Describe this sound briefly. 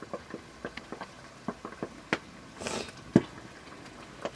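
Wood fire crackling in an open hearth: irregular sharp pops and clicks over a steady hiss.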